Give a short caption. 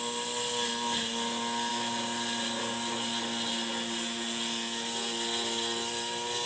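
A small engine running at a steady pitch.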